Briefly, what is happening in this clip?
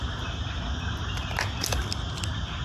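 Outdoor background noise with no one handling anything.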